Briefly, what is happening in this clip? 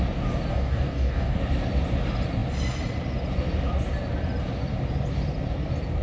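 C&IM EMD RS1325 diesel locomotive running as it moves its freight train away along the track, a steady low rumble that gradually fades.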